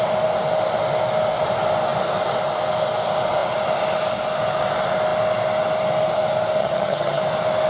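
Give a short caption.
Jet airliner engines running at idle on the apron: a steady whine over a constant rush.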